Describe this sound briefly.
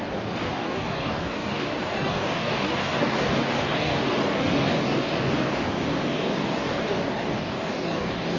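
Steady rush of surf and wind on the beach, with a faint low steady hum underneath for most of it.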